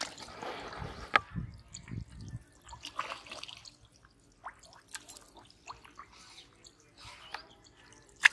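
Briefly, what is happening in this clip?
Water splashing and dripping in short, irregular bursts.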